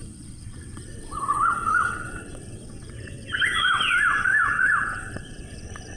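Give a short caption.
Parakeets calling.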